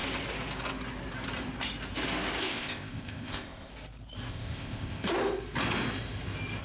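Rail-yard sounds around freight wagons: a high-pitched metallic squeal of about a second, starting about three and a half seconds in, then two sharp metal clanks, over a steady background rumble.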